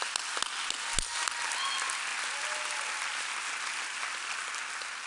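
Audience applause, with about six loud, sharp hand claps close to the lectern microphone in the first second and a half. The applause then slowly fades.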